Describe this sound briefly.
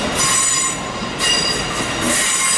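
Train wheels squealing as a train moves slowly through the platform.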